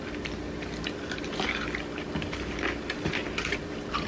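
Close-up chewing of battered, fried cheese curds: soft crunches and wet mouth clicks at irregular intervals.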